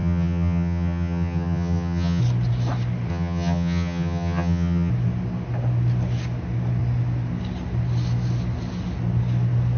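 Steady low hum with scattered light clicks and scratches over it.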